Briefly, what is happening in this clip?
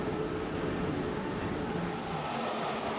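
Subway train running through an underground station with a loud, steady rumble and hum.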